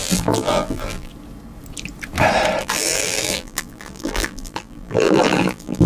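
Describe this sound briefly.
Close-miked eating sounds: chewing and slurping a mouthful of spicy stir-fried instant noodles.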